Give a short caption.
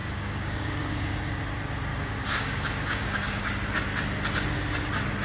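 Cat 349 hydraulic excavator's diesel engine running steadily under load as the boom and bucket are worked.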